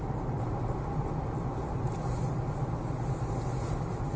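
Steady engine and tyre road noise heard from inside a moving car's cabin, an even low hum with a hiss over it.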